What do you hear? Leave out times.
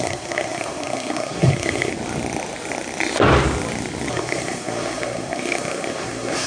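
Young orange tabby kitten purring steadily close to the microphone while being stroked.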